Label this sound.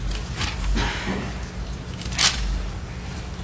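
book pages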